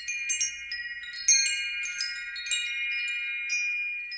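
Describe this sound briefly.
Tinkling chimes.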